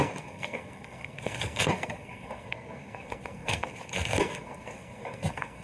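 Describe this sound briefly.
Knife cutting into a kamansi breadfruit: faint crackling and scraping of the rind.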